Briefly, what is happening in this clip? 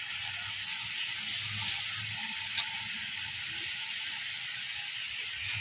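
Skipjack tuna sizzling steadily in a double-sided grill pan over a gas stove as it is basted with sweet soy and butter sauce, with a few light clicks of a spoon or brush against the pan.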